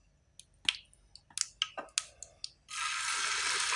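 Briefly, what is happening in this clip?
Hot oil in a nonstick frying pan popping and crackling in sharp, scattered pops.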